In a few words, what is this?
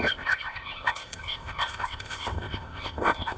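gull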